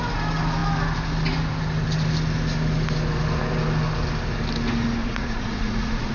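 A motor running steadily with a low hum, with a few faint clicks over it.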